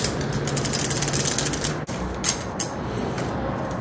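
Bicycle chain being pulled through the rear derailleur's pulleys and over the freewheel cogs: a rapid run of metallic clicking for about two seconds, then a few single clicks.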